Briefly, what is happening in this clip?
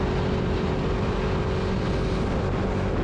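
Motorcycle engine running at a steady cruising speed, its pitch holding level with no revving, under a constant rush of wind and road noise.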